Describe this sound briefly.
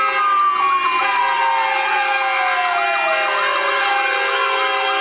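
Fire engine sirens, among them the Scania P400 fire tender's, sounding in emergency mode.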